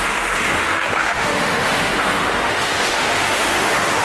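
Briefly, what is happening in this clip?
Sea waves washing and breaking against rocks, a steady surf with wind buffeting the microphone.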